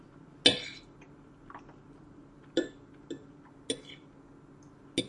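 A fork clinking and scraping against a plate while pasta is scooped up: about six short, sharp clinks, the loudest about half a second in.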